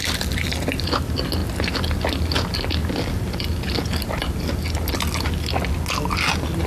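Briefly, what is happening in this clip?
Close-miked chewing and biting of sauced, crispy fried chicken wings: a steady run of small wet crunches and mouth clicks.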